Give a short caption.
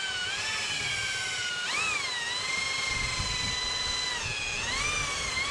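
Corded electric drill boring a small test hole into a fiberglass hull.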